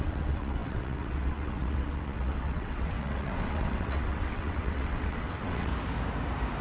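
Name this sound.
traffic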